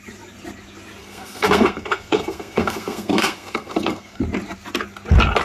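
Hard plastic Parkside Performance tool case being unlatched and opened: a run of plastic clicks and knocks, ending near the end with one heavy thump as the lid swings open.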